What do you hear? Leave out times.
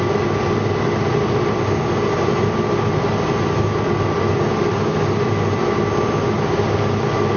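A powerboat's engine running steadily at a cruising speed of about 20 knots, with the rush of its wake churning behind the stern.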